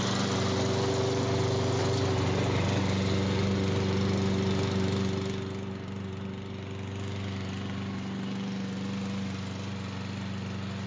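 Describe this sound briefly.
Yardmax 201cc walk-behind lawn mower engine starting up and running at a steady speed while it cuts grass. It grows louder and fainter as the mower is pushed nearer and farther away.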